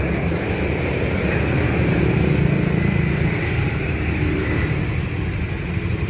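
Steady low rumble of a vehicle engine running nearby, with outdoor traffic noise.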